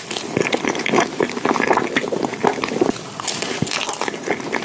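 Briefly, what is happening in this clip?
Close-miked biting and chewing of ice cream: an ice cream sandwich with soft wafer biscuits, with irregular crunches.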